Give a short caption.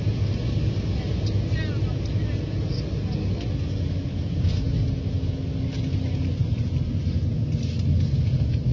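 Car engine and road noise heard from inside the cabin while driving: a steady low rumble.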